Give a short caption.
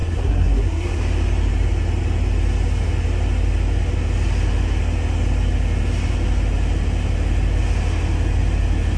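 Steady low rumble and hum of running engine-room machinery, heard from inside a ship main engine's scavenge space.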